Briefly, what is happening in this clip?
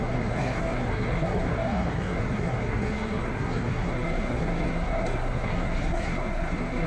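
Cabin noise inside an MTR Kwun Tong Line M-Train, a Metro-Cammell electric multiple unit: a steady rumble and hum with a faint steady tone above it.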